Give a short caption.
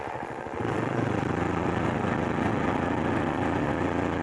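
Yezdi Roadster's 334 cc single-cylinder engine under way, its pitch climbing in several pulls, each broken by a sharp drop as the throttle is eased or a gear changes.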